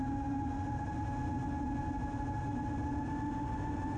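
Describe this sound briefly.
Four T-motor F40 III 2400kv brushless motors of a 5-inch FPV racing quad whining at a steady cruising throttle, with wind rush on the onboard camera's microphone.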